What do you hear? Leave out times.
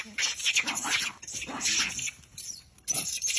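Macaque monkeys screaming in repeated shrill, high-pitched cries, with short lulls between bouts.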